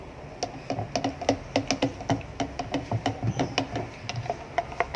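Silicone spatula stirring in a plastic measuring jug, knocking and scraping against its sides in quick, uneven taps, several a second, starting about half a second in.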